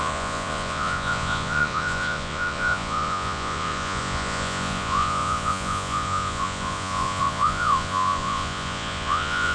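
A person whistling a tune in short phrases, sliding up into some notes, over a steady low rumble of wind and road noise from the moving bike.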